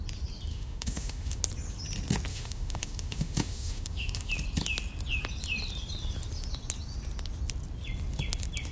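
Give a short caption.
Small knife tapping and cutting on a tiny wooden board, many light clicks, as a small onion is diced. Birds chirp in short trills at intervals over a steady low rumble.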